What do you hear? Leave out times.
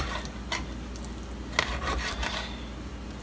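Knife slicing raw chicken breast in a glass baking dish: faint scattered clicks and taps as the blade meets the glass, over a low steady hum.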